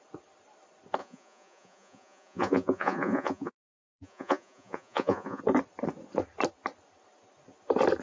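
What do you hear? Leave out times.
Dry leaves crackling and crunching as a baby macaque handles and chews them.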